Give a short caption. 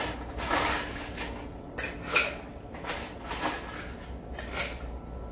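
Ice cubes clattering as they are scooped from a countertop ice maker into a stainless steel mixing tin, in about seven separate short rattles.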